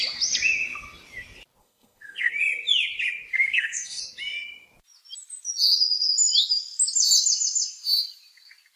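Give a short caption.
Small birds chirping and singing in several bursts of quick high notes, broken by short spells of silence.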